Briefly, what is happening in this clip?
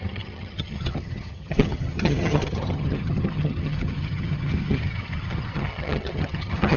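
Mountain bike descending rough singletrack: tyres rumbling over dirt, roots and stones, with the bike rattling and knocking over the bumps.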